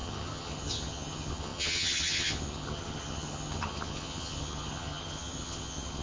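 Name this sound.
tit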